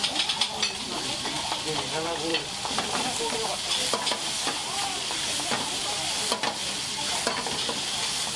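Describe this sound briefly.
Food sizzling and frying in a frying pan on a restaurant kitchen range, steady throughout, with frequent short sharp clicks.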